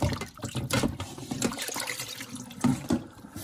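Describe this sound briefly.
Hands sloshing and rubbing a raw Cornish hen in a stainless steel bowl of water.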